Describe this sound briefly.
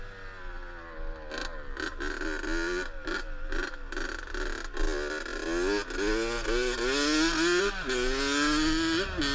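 1984 Yamaha YZ80's two-stroke single-cylinder engine running under way, revving up and down as the throttle opens and closes, its pitch climbing and dropping several times.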